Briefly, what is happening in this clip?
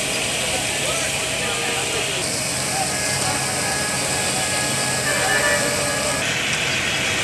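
Busy street noise: a crowd of voices talking over running vehicle engines, with a steady low engine hum and occasional vehicle horns.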